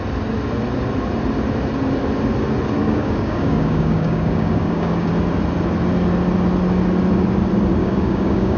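Nissan Juke Nismo's turbocharged 1.6-litre four-cylinder under hard acceleration, heard from inside the cabin. The engine note climbs at first, then from about three and a half seconds in holds a steady high drone while the CVT lets road speed keep rising.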